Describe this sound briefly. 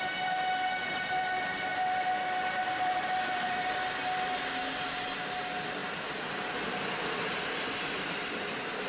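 Passenger coaches rolling past behind a departing Newag Griffin EU160 electric locomotive: a steady rush and rumble of wheels on rail, with some clickety-clack.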